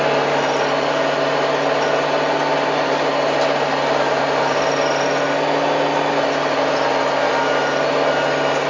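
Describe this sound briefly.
75 hp Kubota tractor's diesel engine running steadily under load, with its rotary tiller working through soil and overgrown weeds, heard from inside the closed cab.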